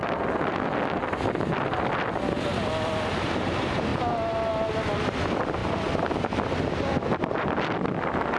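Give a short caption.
Steady, loud wind noise buffeting the microphone of a camera carried on a moving motorcycle, covering the engine and road noise underneath.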